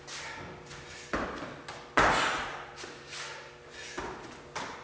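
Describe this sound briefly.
Heavy thuds of feet landing on a rubber gym mat during repeated pike jumps.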